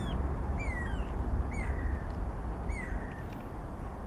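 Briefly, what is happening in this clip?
Distant jet engines of a landing Boeing 767-300ER rumbling as it rolls out on the runway.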